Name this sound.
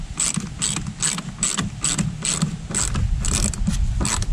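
ratchet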